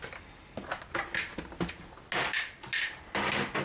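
Craft supplies being handled on a tabletop: a plastic scoring board and cardstock are moved and set down, giving a scattered series of light knocks and taps that grow louder and more frequent about halfway through.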